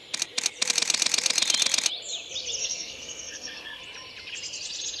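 Camera shutter clicking: a few single shots, then a rapid continuous burst lasting about a second. The burst is followed by small birds chirping and trilling.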